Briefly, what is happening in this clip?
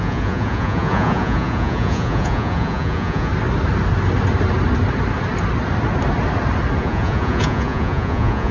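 Steady road-traffic rumble, with a few faint ticks scattered through it.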